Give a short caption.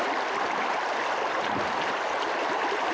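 River water running steadily, a constant rushing flow.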